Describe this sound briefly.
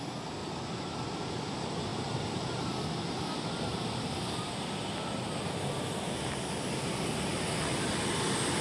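Super modified pulling tractor running at full power down the track.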